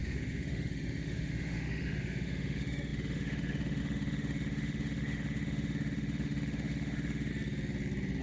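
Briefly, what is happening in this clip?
An engine running steadily close by, with faint voices in the background.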